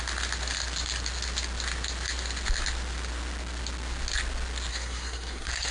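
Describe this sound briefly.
Light crinkling and rustling of a trading card pack wrapper and cards being handled, in short scattered bursts.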